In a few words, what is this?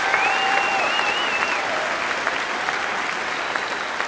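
crowd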